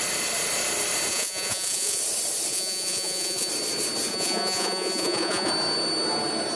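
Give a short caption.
Subway car of a 7 train standing directly overhead, its under-car equipment giving a steady hum and whine with several steady tones.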